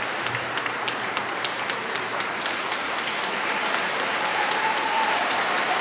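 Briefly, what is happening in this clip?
A large audience clapping steadily in a hall.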